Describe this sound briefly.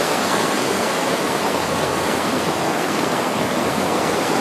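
Soft wind blowing across the marsh reedbeds.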